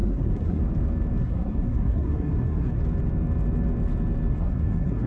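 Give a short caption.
Jet airliner's engines at takeoff power heard from inside the cabin: a loud, steady rumble with several steady whining tones through the takeoff roll and liftoff.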